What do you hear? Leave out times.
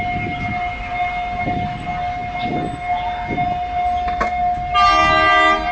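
Narrow-gauge sugarcane train running with low, uneven rumbles under a steady tone.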